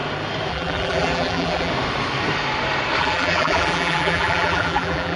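A car driving on a city street, heard from inside the cabin: steady engine and tyre noise, with a single sharp knock about three and a half seconds in.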